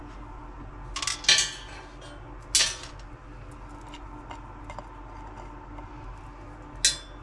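Plates and the air fryer's basket clinking and knocking as bagel pizzas are lifted off the plates and set into the basket. There are three sharp clatters, the loudest about one and a half seconds in, over a low steady hum.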